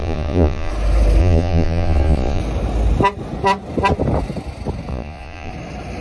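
Vehicle horn sounding three short toots in quick succession a little past halfway, over a low rumble in the first half.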